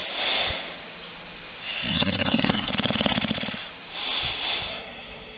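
English bulldog snoring in its sleep, a loud drawn-out snore about one and a half seconds in, with softer snoring breaths before and after.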